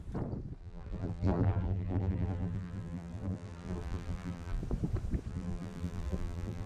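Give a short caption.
Strong wind buffeting the microphone over the rush of waves along the hull of a sailing yacht driving through rough seas.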